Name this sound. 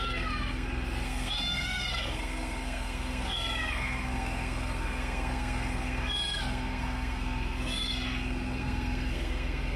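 kitten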